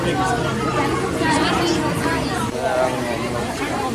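Crowd chatter: many visitors talking at once in an indoor exhibit hall, overlapping conversations with no single voice standing out.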